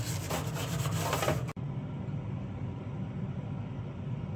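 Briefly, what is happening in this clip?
A stiff plastic-bristled cleaning brush scrubbing the corners of a plastic freezer drawer in quick scraping strokes.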